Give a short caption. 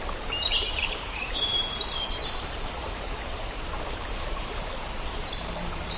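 Birds chirping and singing in short, scattered phrases over a steady background hiss.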